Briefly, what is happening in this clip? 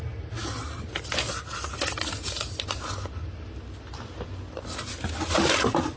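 Cardboard mailing box being opened and its contents handled.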